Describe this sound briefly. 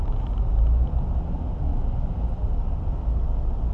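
Street ambience: steady road traffic rumble with people's voices here and there.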